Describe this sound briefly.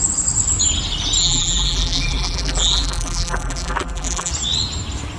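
Several birds chirping and calling over one another.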